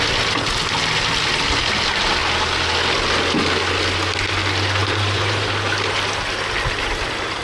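Water from a garden hose turned up to full flow running into a plastic gallon jug: a steady rushing, splashing hiss that grows slightly quieter toward the end, with a few light knocks.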